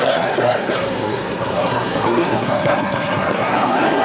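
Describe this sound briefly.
A basketball being dribbled on a hardwood gym floor, with short high sneaker squeaks and the chatter of players and onlookers echoing through the large gym.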